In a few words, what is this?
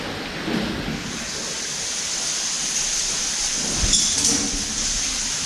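hiss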